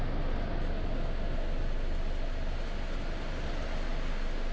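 Steady engine and cabin noise inside a Comil Invictus DD double-decker coach on a Scania K440 chassis: an even, unbroken noise with most of its weight in the low end.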